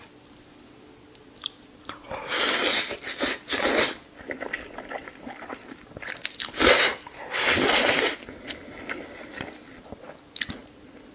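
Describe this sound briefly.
Close-miked eating of instant noodles.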